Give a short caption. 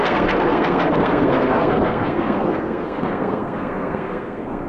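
A high-power rocket motor burning as the rocket climbs away: a loud rushing noise that comes in suddenly.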